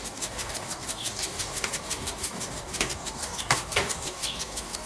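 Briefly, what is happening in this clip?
Salt shaker being shaken, a rapid, faint rattle of salt grains.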